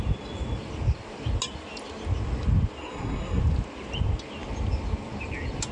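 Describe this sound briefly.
A metal ladle scooping curry in a large metal kadhai, with a few sharp clinks of metal on metal, over an uneven low rumble of wind on the microphone.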